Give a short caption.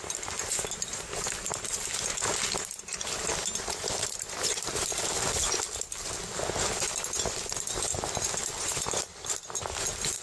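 Crunching, rustling and clicking of someone moving over loose limestone rubble and dry leaves, with small stones clinking, broken by a couple of short pauses.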